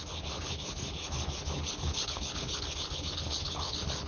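Masakage Japanese kitchen knife being sharpened on a whetstone: quick, even back-and-forth strokes of the steel bevel scraping across the stone. The whole primary bevel is being worked, with pressure up toward the shinogi line. The strokes stop just before the end.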